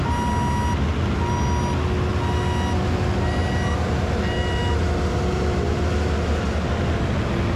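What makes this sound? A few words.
backup alarm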